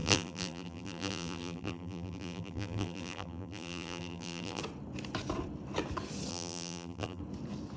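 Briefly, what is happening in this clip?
Cardboard Apple Watch box being handled and opened: scattered taps and knocks of the box and lid against the desk.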